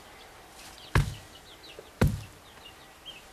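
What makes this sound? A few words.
mud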